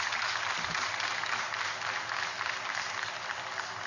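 Audience applauding: a light patter of many hand claps that dies away near the end.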